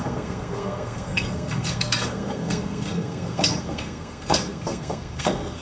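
Irregular metal clinks and knocks from a Toyota 3.0 engine as it is hoisted out of the pickup's engine bay, a few sharp taps every second or so over a steady low hum.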